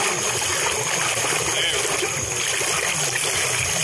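Soft, steady sound of water around a small boat with faint distant voices.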